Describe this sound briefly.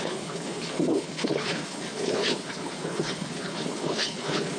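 Footsteps crunching and scuffing on a muddy trail covered in dead leaves, with leaves rustling, in an irregular walking rhythm.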